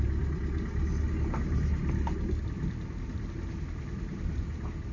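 A vehicle running along a rough road, a steady low engine and road rumble that eases slightly about halfway through, with a few faint clicks.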